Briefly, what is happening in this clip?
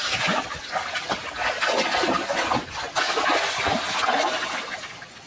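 Shallow stream water splashing as hands grab into it and bare feet wade through it, with repeated sharp slaps.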